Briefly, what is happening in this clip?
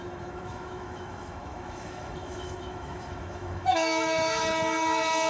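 A railroad crossing bell rings steadily as a push-pull commuter train approaches.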